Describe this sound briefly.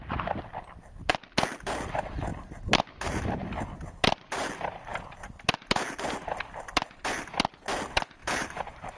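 Semi-automatic handgun fire from more than one shooter.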